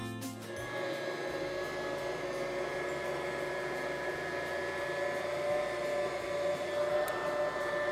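Bosch stand mixer motor running steadily with a faint whine as it kneads a large batch of bread dough, starting about a second in and stopping near the end.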